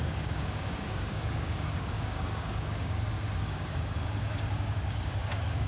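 Steady low engine rumble at an even level, with a couple of faint clicks about four and a half and five and a half seconds in.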